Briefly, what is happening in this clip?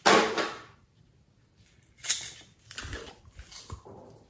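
Small plastic containers handled close up.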